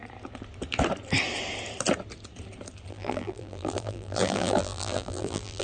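Plastic shrink wrap being torn and crinkled off a DVD box set by hand. It comes in separate crackling bursts: a sharp tear about a second in, more crinkling just after, and a louder spell of crinkling about four and a half seconds in.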